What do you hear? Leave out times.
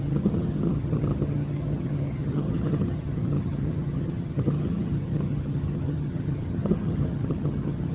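A young cat purring loudly and steadily, close to the microphone, with occasional soft rustling of fur and bedding.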